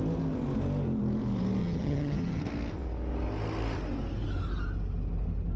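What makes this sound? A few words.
car engine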